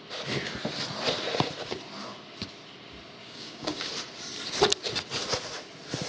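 Socks rustling and shuffling as they are pushed around by hand in a cardboard box, with uneven handling noise and a few light knocks, the loudest about five seconds in.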